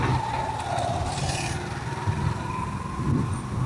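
Motorcycle engine of a tricycle (motorcycle with sidecar) running at low speed, a low rumble under a steady drone that rises slightly in pitch.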